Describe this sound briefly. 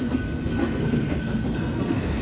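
Double-stack intermodal freight cars rolling past at speed: a loud, steady rumble of wheels on rail with repeated clacks as the wheels cross the rail joints. A faint steady high tone sits above the rumble.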